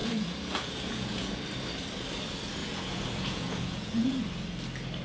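Close-up chewing and crunching of crispy roast pig skin, with a few sharp crackles, over a steady low hum.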